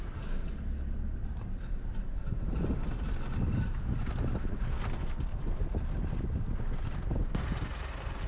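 Vehicle driving slowly over a rough dirt track, heard from inside the cabin: a steady low engine and tyre rumble with frequent small knocks and rattles from the bumps.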